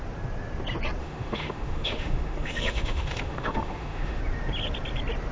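Short high bird chirps repeating about twice a second, with a fast rattle of clicks about two and a half seconds in and a quick run of about six notes near the end, over a steady low rumble.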